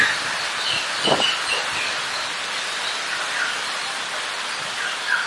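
Stormy wind rushing through palm fronds and trees as a steady noise, swelling in gusts about half a second and nearly one and a half seconds in. Short bird calls sound over it several times.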